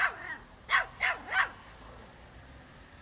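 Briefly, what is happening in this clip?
Miniature Pinscher puppy barking at a cat in short, high-pitched yips.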